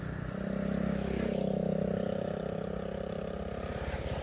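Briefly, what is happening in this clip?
Road traffic passing close by, cars going past with a steady tone at times.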